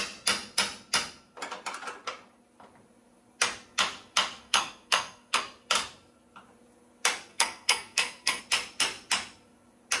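Hammer tapping on the end of a 9/16 wrench, sharp metal-on-metal taps about three half a second in runs of several with short pauses between. The taps are meant to shock loose a nut welded onto a seized, broken fender bolt.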